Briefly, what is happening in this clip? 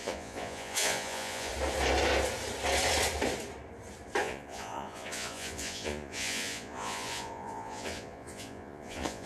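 Knocks, clicks and rubbing from handling the metal ceiling light fixture and panels of an elevator during an LED tube replacement: scattered sharp knocks.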